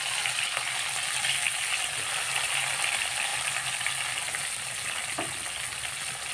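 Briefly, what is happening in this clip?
Stuffed bitter gourds (karela) sizzling as they fry in hot oil in an iron kadai, with the odd scrape and clatter of turning them.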